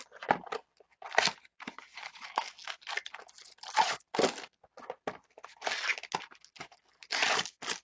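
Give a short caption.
Trading cards and card boxes being handled with scattered short taps and slides.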